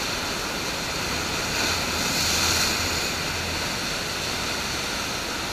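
Sea surf breaking and washing over shoreline rocks: a steady rush of foaming water that swells about one and a half to two and a half seconds in as a wave breaks, then eases. Heard through a camera's waterproof case.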